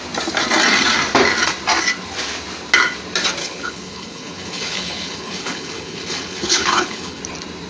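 Metal spoon clinking and scraping against a steel cooking pot as cooked spinach is scooped out and put on a plate, with a run of knocks early on, one sharp clank about three seconds in and a few more clinks near the end.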